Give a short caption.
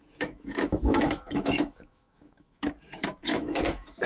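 Ratchet strap being tightened around a wooden outhouse.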